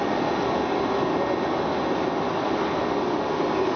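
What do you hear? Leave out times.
Steady machinery noise of a food-factory floor: a dense, even rumble with a faint steady whine running through it and no pauses.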